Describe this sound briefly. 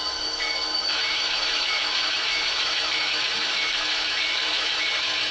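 Sound-decoder diesel engine of an HO-scale EMD GP40-2 model locomotive, playing through its onboard speaker as the model runs.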